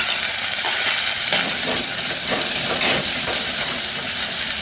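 Small onions, garlic and curry leaves sizzling in hot sesame oil in a clay pot, stirred with a steel spoon: a steady frying hiss with soft stirring strokes.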